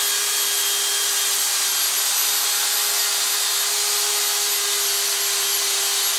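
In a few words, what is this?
power drill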